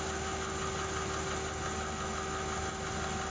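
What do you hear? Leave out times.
Band sawmill running without cutting: a steady machine hum with a few steady tones, which dip briefly several times.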